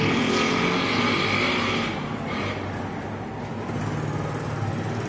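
Sewing machine running with a steady motor hum. The stitching noise is louder for about the first two seconds, then settles to a quieter, even hum.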